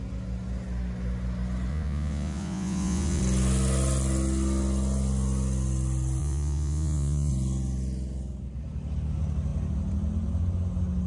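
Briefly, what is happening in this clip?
Off-road Jeep engine running and revving, its pitch rising and falling as the throttle changes.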